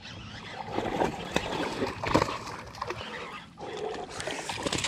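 A hooked bass splashing and thrashing at the water surface as it is fought to the bank, mixed with irregular knocks and rustles, the loudest about two and a half seconds in.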